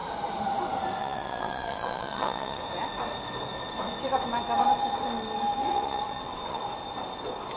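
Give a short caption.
Brescia Metro train pulling into the underground station: its electric motor whine falls in pitch as it brakes, with a brief high squeal.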